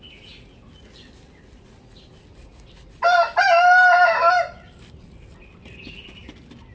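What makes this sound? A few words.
rooster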